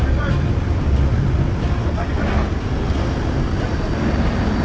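Low, steady rumble of a large motor yacht's engines as it manoeuvres close alongside, with faint voices.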